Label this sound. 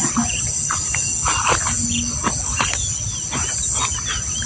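cow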